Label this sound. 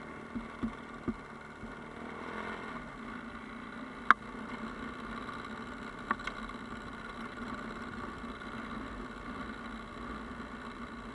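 motorcycle engine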